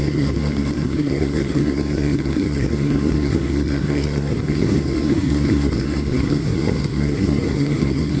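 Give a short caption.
Kawasaki KLX250SF's single-cylinder four-stroke engine through a Muzzy exhaust, running at a steady cruising note while the bike rides at speed.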